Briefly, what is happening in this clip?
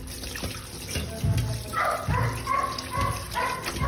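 Tap water running over raw beef chunks in a metal colander while hands rub and turn the meat. Throughout, runs of two to five short, high calls repeat, louder than the water.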